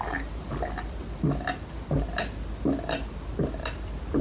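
A person gulping carbonated cola from a glass: a series of about eight quiet swallows, roughly one every two-thirds of a second.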